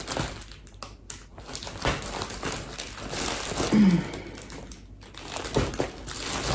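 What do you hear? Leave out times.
Thick plastic parcel wrapping crinkling and crackling as it is pulled and cut open, in uneven bursts with a few sharp snaps and two short pauses.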